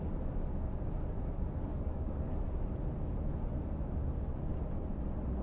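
Heavy truck cruising on the road, its diesel engine and tyre noise heard from inside the cab as a steady low drone.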